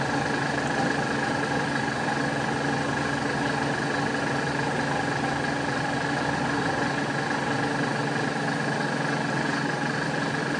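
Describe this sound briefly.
Milling machine running an end mill through a slot in a metal bar: a steady machine whine with a constant hiss from the mist coolant spray, the cut going on without a break.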